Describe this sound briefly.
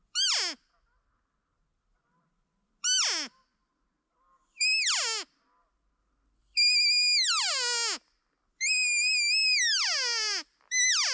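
Elk mews, six in a row: high, whistly calls that slide steeply down in pitch. The first three are short.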